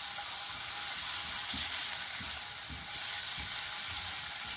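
Sliced mushrooms frying in butter, sizzling steadily as a silicone spatula stirs them, with soft knocks of the spatula against the pan.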